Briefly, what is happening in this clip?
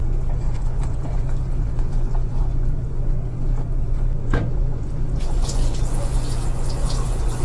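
Curry gravy bubbling in a pot on the stove as a spoon stirs it.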